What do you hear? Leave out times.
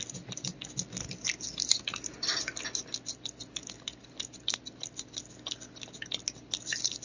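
Cat licking paste treat from a squeeze tube: a rapid, continuous run of small wet tongue clicks and smacks.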